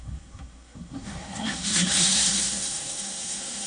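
Water turned on about a second in, rushing through the hose and spraying from a newly installed ANZA handheld shower head, then settling into a steady hiss of spray.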